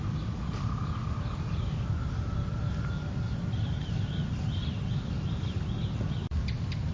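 Outdoor ambience: a steady low rumble with a small animal's short high chirping call repeated a few times a second through the middle, and a brief gap near the end.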